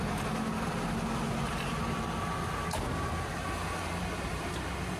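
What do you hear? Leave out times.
Street traffic: car engines running and passing, the rumble swelling as a vehicle comes close.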